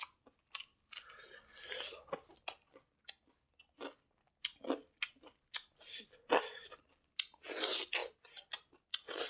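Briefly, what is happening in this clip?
Close-miked chewing of a mouthful of rice eaten by hand: many short wet clicks and smacks.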